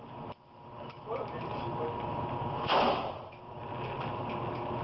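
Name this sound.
rifle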